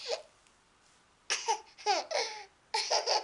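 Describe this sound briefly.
A toddler boy laughing.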